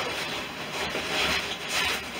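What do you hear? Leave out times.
Rustling of rucksack and stuff-sack fabric as a packed inflatable sleeping mat is pulled out, in several short swishes.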